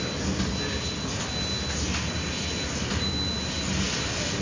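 CNC laser cutting machine running as it cuts a steel sheet: a steady hiss over a low hum, with a thin steady high whine and a few faint ticks.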